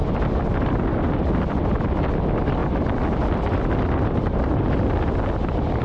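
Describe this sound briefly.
Wind buffeting the microphone in a loud, crackling rush over the steady rumble of a moving train.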